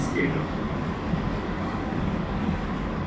Poznan, Piatkowo, train ride from Plaza to Szymanowskiego